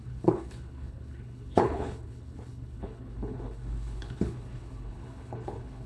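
Handling noise from assembling a 3D-printed plastic crossbow pistol: about six light knocks and clicks at uneven intervals as the plastic parts and tools are moved and set down, the sharpest about a half and one and a half seconds in, over a steady low hum.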